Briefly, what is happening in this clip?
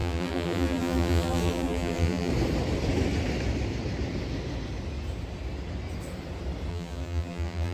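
Norfolk Southern freight train's cars rolling past on the rails.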